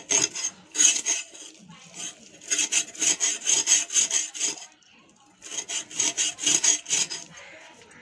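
Snakehead fish being scaled against the blade of a boti: quick rasping scrapes, about three or four a second, in three runs with short pauses between.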